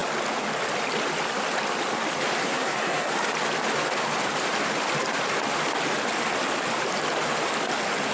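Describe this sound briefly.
A shallow stream running over rocks, a continuous rush of water.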